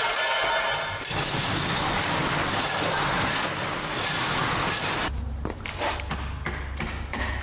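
Steel roll-up door raised by its hand chain: the chain clinks, then the metal slats rattle loudly as they coil up for about four seconds. After that comes a steady low hum with scattered clanks.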